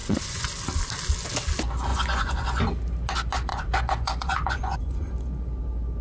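Wooden spoon scraping and clicking against a frying pan while a thick sauce is stirred, with a quick run of sharp clicks at about five a second past the middle, then only a faint steady hum.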